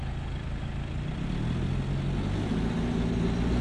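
Vehicle engine running, then revving up from about halfway through, rising in pitch and getting louder.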